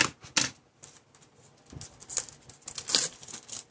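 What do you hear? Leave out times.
Small craft scissors clicking and snipping as they cut open the cellophane wrap on a stack of paper journal cards.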